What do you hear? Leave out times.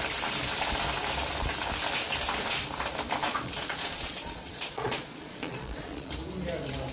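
Dried sabudana-potato sticks sizzling and crackling loudly in hot oil in a steel kadhai as they puff up, with a metal slotted spoon stirring and scraping the pan.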